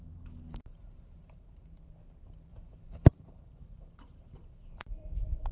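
A football kicked hard in a shot: one sharp thud about three seconds in.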